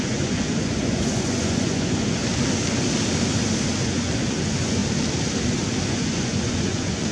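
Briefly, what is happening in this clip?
Ocean surf breaking and washing up a cobble beach, a steady roar of water.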